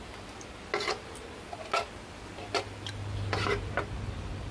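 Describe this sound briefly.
A handful of sharp, irregularly spaced clicks and knocks, the first the loudest.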